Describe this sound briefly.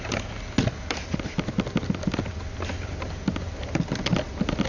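Computer keyboard and mouse clicking: irregular single keystrokes and short runs of them, with pauses in between.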